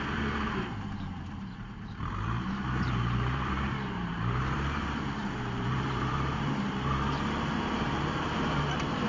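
Kubota tractor's diesel engine running steadily under load while pulling a rotary tiller through soil. About a second in it briefly drops in level, then picks back up with a rise in pitch.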